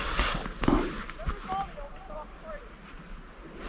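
A quiet stretch outdoors with no engine running: a few soft rustles and steps through dense young spruce in the first second, then several faint short chirps in the middle.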